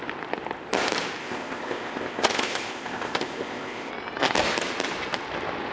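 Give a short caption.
Fireworks display: a rapid, continuous barrage of bangs and crackling from aerial shells bursting.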